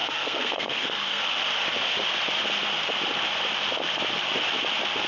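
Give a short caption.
Small fishing boat's tiller-steered outboard motor running steadily under way, mixed with wind on the microphone and water rushing past the hull.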